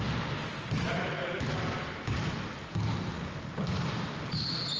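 A basketball being dribbled on the court, one bounce about every two-thirds of a second, with short high squeaks near the end.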